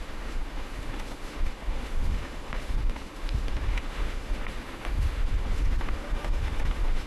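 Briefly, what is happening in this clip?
Wind buffeting the microphone during a mountain bike ride on a trail, a loud uneven rumble, with a few sharp clicks and rattles from the bike.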